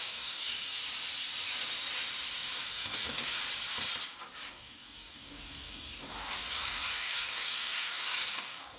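Plasma cutter cutting steel brackets off a rear axle housing: a loud, steady hiss. The first cut stops about four seconds in, and a second cut runs from about six and a half seconds to near nine seconds, with a quieter hiss in between.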